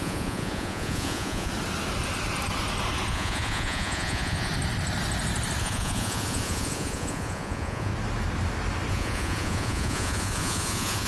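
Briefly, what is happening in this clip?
Road noise of a moving car: a steady rumble of tyres and engine with passing traffic.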